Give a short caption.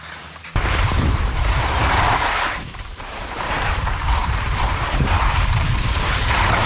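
Wind buffeting the microphone and skis hissing and scraping over spring snow during a downhill run through trees.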